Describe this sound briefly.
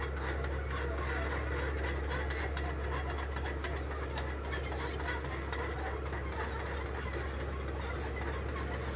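Komatsu crawler bulldozer at work pushing and spreading gravel: its diesel engine runs under load as a steady low drone, mixed with the rumble of tracks and moving stone.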